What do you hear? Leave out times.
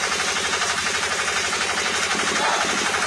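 A loud, continuous rapid rattle of sharp impacts, running on without a break.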